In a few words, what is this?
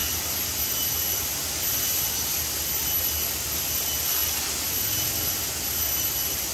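ambience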